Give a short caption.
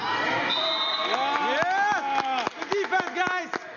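A basketball bouncing on a hardwood gym floor in repeated sharp knocks during play, with voices of players and spectators echoing in the large hall.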